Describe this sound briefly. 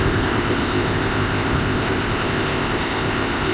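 Steady rushing outdoor noise over a flooded town, with no distinct events standing out.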